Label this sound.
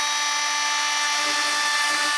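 oscillating multi-tool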